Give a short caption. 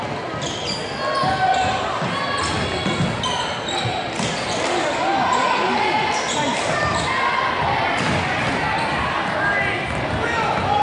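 Basketball being dribbled on a hardwood gym floor during a game, amid crowd chatter and shouting voices that echo in the large hall.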